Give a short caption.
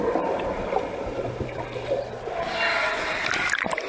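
Swimming-pool water splashing and gurgling as heard by a camera dipping in and out of the water.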